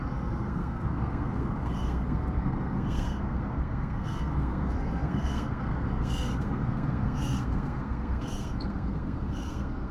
Öresundsbron, Sweden - Øresund train
Into the Øresund train, called Öresund in swedish. This is a train which begins from Copenhagen (Denmark) and goes to Malmö (Sweden). The train rides into a tunnel in Denmark and 'into' a bridge in Sweden. This recording is the end of the course, arriving in Malmö.